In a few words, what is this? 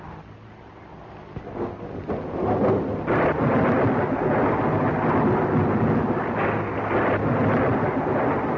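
rumble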